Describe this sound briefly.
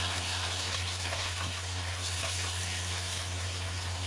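Oil sizzling steadily around spice-coated mackerel frying in a pan.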